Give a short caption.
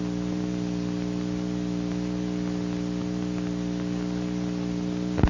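Steady electrical hum with evenly spaced overtones under film-soundtrack hiss.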